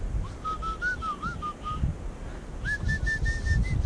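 A person whistling a tune in short gliding notes that go higher in the second half, over wind rumbling on the microphone.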